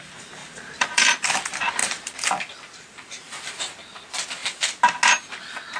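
Small metallic clicks and clinks of a screwdriver being handled against the appliance's metal casing and terminal block, in three short clusters.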